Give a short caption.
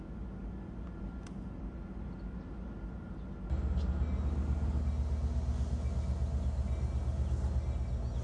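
Metrolink diesel locomotive running with a deep, steady rumble as the commuter train approaches.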